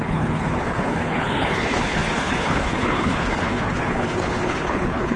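City street traffic noise: a steady hum of road vehicles, swelling slightly about one and a half to two and a half seconds in as a vehicle goes by.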